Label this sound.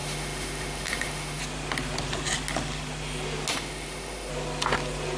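clicks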